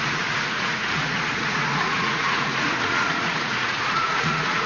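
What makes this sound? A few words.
applause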